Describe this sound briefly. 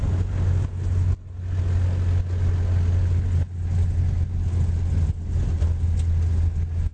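Vehicle engine running with a deep steady drone, heard from inside the cab, mixed with road noise and knocks and rattles from the body over a rough dirt track.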